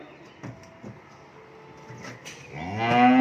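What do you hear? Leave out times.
Cow mooing.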